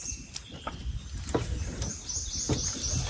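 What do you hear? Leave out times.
Irregular rustling and handling noises with water sloshing against a small fishing boat, broken by a few sharp knocks.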